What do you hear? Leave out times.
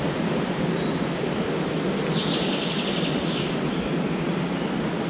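Steady rush of a shallow river running over stones.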